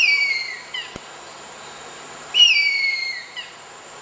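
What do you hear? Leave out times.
Harpy eagle calling.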